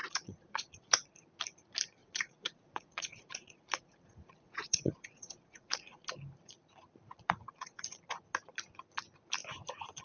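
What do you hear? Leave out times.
Close-miked chewing of chicken curry and laccha paratha.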